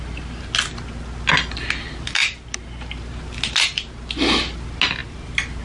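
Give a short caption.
Snow crab shell being cracked and picked apart by hand: a dozen or so sharp, irregular cracks and clicks.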